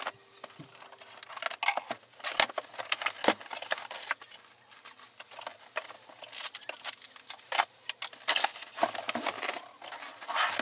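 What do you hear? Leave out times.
Hands unpacking a boxed printer: cardboard flaps, styrofoam packing and a plastic bag rustling, scraping and crinkling in irregular bursts, with occasional knocks.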